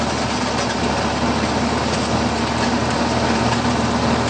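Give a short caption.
Homemade grinder machine running steadily while shredding cell phones, MP3 players and toys.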